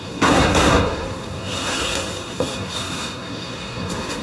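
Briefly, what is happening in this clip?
Clatter of dishes: a few separate knocks and clinks of plates and a serving spoon against a plastic bowl of rice.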